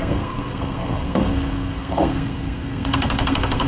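Hand tools being worked during fiberglass resin layup: two light knocks, then a rapid run of about a dozen sharp clicks lasting about a second near the end, over a faint steady hum.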